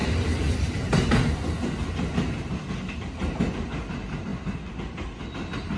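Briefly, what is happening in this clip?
JR electric commuter train rolling slowly past on the station tracks, a steady rumble with repeated wheel clicks over the rail joints.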